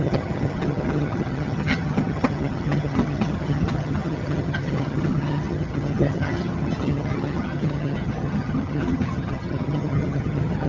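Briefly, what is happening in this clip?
Narrow-gauge passenger train running along the track, a steady rumble and rattle with scattered clicks from the wheels and carriage.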